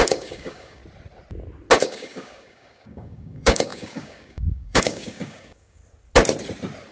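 Ruger Gunsite Scout bolt-action rifle in 5.56 firing five shots, roughly one and a half seconds apart, each a sharp crack with a short echo.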